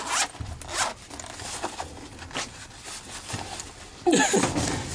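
Zipper on a small shielded fabric pouch being pulled open in several short rasps. The loudest and longest pull comes about four seconds in.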